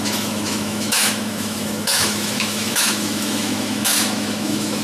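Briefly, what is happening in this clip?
Kitchen clatter.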